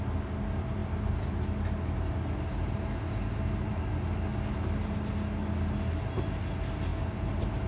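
A steady low hum with a few constant tones, and faint soft rubbing of hands rolling bread dough into balls.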